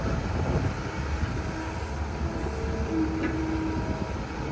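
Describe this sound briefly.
Caterpillar tracked excavator's diesel engine running under load as the machine swings and digs, with a whine that comes and goes.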